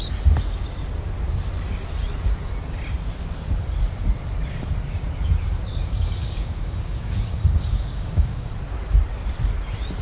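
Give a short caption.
Wind rumbling on the microphone, with small birds chirping many times over it.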